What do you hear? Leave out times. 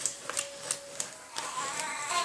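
Fork scraping and clicking against a plastic mixing bowl as thick banana batter is stirred, faint and irregular.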